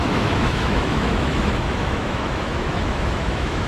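Sea surf breaking and washing over the boulders of a rock breakwater, a steady rushing noise, with wind rumbling on the microphone.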